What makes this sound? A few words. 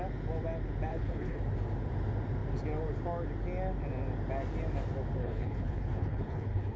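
truck engine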